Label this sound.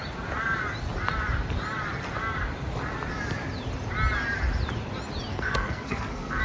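crow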